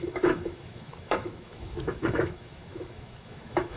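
A handful of separate metal knocks and clinks as a tilt-head stand mixer's bowl and beater attachment are handled and fitted in place.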